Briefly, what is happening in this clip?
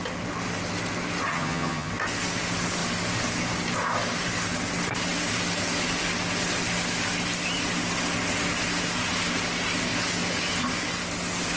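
Glass noodles (dangmyeon) sizzling in sauce in a frying pan while chives are tossed in and stirred through with chopsticks. A few sharp clicks of the chopsticks against the pan stand out over the steady sizzle.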